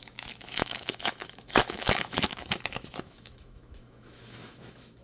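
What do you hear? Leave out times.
The wrapper of a 2020 Topps Gypsy Queen trading-card pack being torn open by hand and crinkled.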